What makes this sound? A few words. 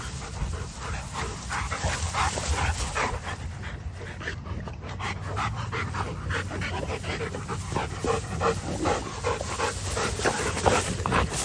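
dog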